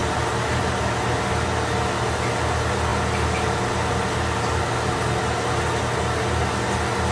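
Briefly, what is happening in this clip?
Steady low machine hum with a hiss, like a running fan or motor.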